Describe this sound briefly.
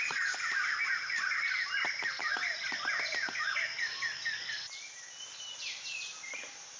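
Birds chirping in rapid repeated notes, in two long spells, over a steady high whine.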